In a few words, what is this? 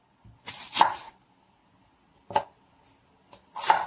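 knife chopping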